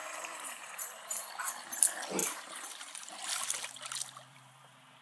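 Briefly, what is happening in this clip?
Water splashing and gurgling as a radio-controlled model Cylon Raider moves through a swimming pool, with a couple of sharp knocks.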